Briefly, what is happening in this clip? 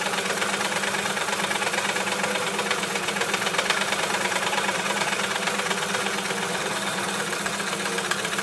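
Elna L4 four-thread overlocker (serger) running steadily at speed, stitching and trimming the edge of a fabric strip.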